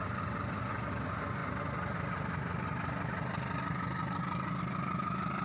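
Diesel locomotive of a passenger train running as it passes and pulls away: a steady engine drone with a steady high whine over it.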